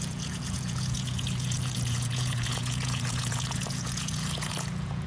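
Water poured in a thin stream from a plastic bottle onto loose dirt in a cardboard box, splashing and trickling until it stops about five seconds in. A steady low hum runs underneath.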